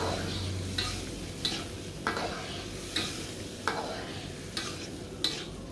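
Metal ladle scraping around a wok in repeated stirring strokes, a little more than one a second, as red chilli sambal with tomato sizzles in the oil.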